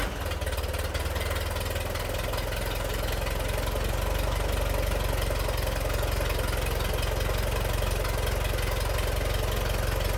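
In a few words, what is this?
tractor engine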